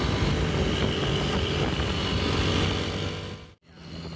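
Intercity coach bus engine running close by, with a shrill high whistle over the engine and road noise. The sound cuts off abruptly about three and a half seconds in.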